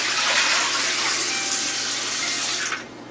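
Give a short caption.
Water running from a tap.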